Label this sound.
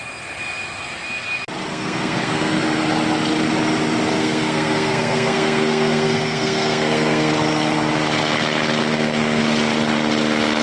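jet engine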